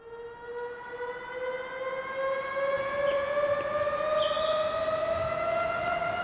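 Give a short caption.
A siren winding up.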